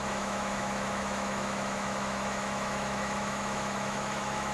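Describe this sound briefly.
Wind and water rushing along a wooden boat's hull under way.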